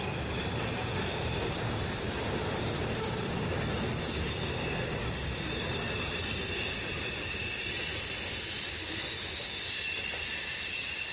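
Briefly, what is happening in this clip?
Maryland Midland cement train of covered hopper cars rolling over a girder bridge: a steady rumble of steel wheels on rail.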